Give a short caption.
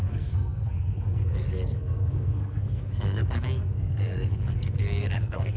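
Passenger train running at speed, heard from inside the coach: a loud, steady low rumble, with voices talking over it.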